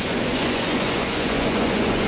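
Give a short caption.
Roadrailer trailers rolling steadily past on their rail bogies, the wheels squealing against the rails as they are forced around a sharp curve, over the rolling rumble of the train.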